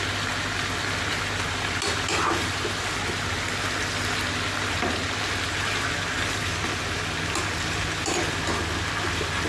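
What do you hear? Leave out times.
Pork spareribs sizzling steadily in a nonstick frying pan.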